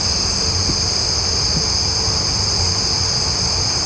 Insect calls, Birds call
Zoom H2n MS+XY